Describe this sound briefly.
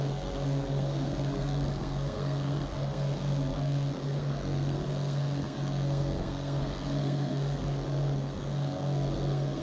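Rigid inflatable speedboat's engine running at a steady pitch at cruising speed, a constant low drone, with the rush of wake water and wind over it.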